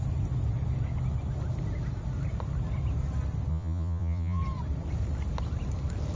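Outdoor ambience: a steady low rumble under a continuous high-pitched whine. A single short chirp comes about four and a half seconds in, and a sharp click near the end.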